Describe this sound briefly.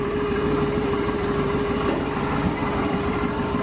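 Mercedes-AMG GT S's twin-turbo V8 idling steadily: a low rumble with a steady hum on top, the engine being warmed to temperature before its oil is drained.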